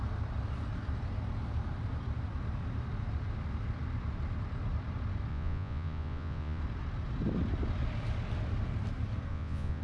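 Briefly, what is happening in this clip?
John Deere 3650's 5.9-litre six-cylinder diesel engine idling steadily.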